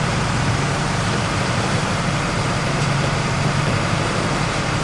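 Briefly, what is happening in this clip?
A motor running steadily, a low hum under a broad hiss.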